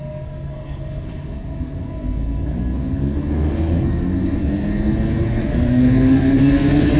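Irish Rail 8100-class DART electric train running in along the platform, growing steadily louder as it approaches, with a low rumble and a motor whine that climbs in pitch.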